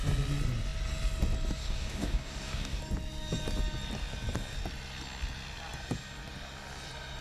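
Radio-controlled 3D aerobatic helicopter in flight: a steady buzz from its motor and rotor blades, with scattered short clicks through it. The sound grows quieter from about four seconds in.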